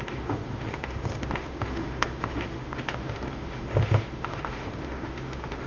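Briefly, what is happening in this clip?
Tiny Phillips screwdriver driving a small screw into a 3D-printed plastic robot chassis: faint, scattered clicks and scrapes over a low hum.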